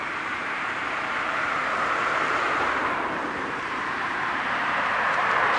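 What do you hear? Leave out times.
A car driving past on the road.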